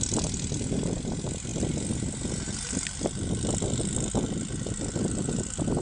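Wind buffeting the camera's microphone: a loud, irregular, gusting rush with no steady tone.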